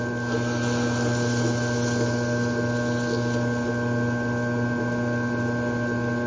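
Electric potter's wheel running, slowed down for a pull: a steady low hum with several fainter higher tones above it.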